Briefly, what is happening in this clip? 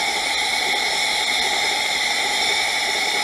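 A freight train of empty flatcars rolling past.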